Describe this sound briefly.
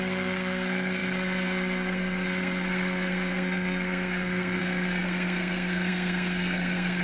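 Motorcycle engine running at a steady highway cruise, a constant drone with wind rushing over the microphone.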